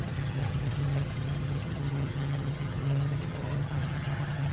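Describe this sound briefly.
Can-Am Commander side-by-side's engine running under way, heard from inside the open cab.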